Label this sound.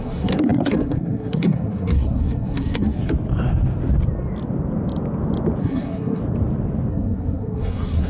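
kayak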